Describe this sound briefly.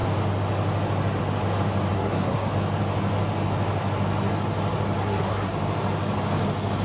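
Single-engine Cessna's piston engine and propeller running steadily, a low, even drone with rushing airflow noise, heard from inside the cockpit on approach to landing.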